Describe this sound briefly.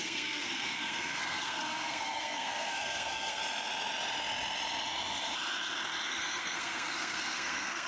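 Radio-controlled model helicopter's small gas turbine running with a steady high whine, its rotor turning.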